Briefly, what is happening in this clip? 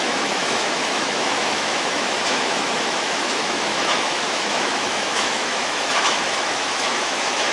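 Steady hiss of heavy rain, with an E7 series Shinkansen approaching over the soaked track and throwing up spray.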